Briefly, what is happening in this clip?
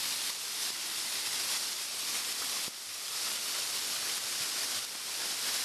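Wet-weather waterfall running full after heavy rain, water pouring over rock ledges and splashing into the pool below: a loud, steady, bright hiss of falling water.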